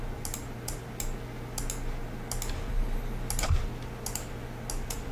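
Computer keyboard and mouse clicks: about a dozen sharp, irregularly spaced clicks while a lineup-optimiser dialog is worked, with a faint low hum beneath and one dull thump about three and a half seconds in.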